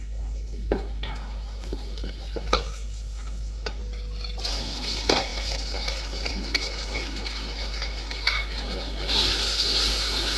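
Chopped onions sizzling in oil in a large aluminium pot as tomatoes and red chilli powder are scraped in from a plate and stirred with a wooden spoon, with scattered knocks of spoon and plate on the metal. The sizzle swells about four seconds in and grows louder again about nine seconds in, then cuts off just before the end.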